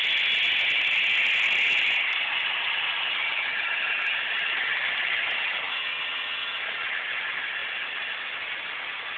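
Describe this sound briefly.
Model trains running on a layout.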